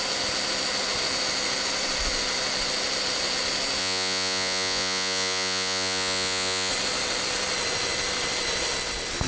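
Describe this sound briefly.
Makita cordless drill boring into a rust-seized steel parallel pin on a tractor PTO lever, drilled because the pin will not punch out.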